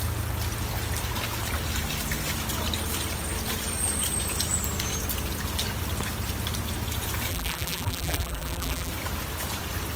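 Shallow creek trickling over stones while two dogs wade through it, with scattered small splashes and clicks of their steps, over a low steady hum. The sound cuts off suddenly near the end.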